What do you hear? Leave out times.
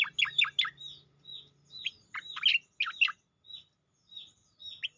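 Striated grassbird (cicak koreng) singing.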